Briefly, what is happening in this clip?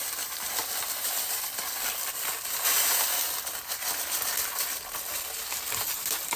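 A pot of jollof rice sizzling on the stove.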